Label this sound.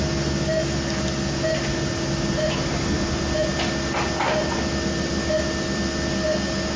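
patient monitor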